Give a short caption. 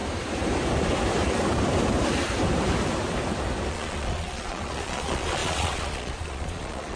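Sea waves surging and washing back.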